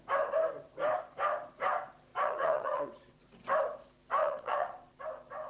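A dog barking repeatedly in short barks, about two a second, with a brief pause around three seconds in.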